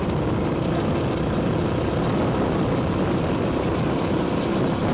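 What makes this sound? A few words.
dirt bike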